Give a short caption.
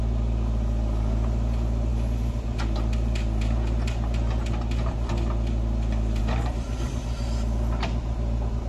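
JCB 3DX backhoe loader's diesel engine running steadily under digging work.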